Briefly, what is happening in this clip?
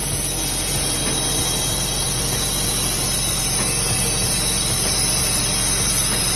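Truck-mount hot-water carpet extractor running through a Vantool cleaning wand: a steady vacuum roar with a low hum and a high spray hiss as the wand is pulled across the carpet.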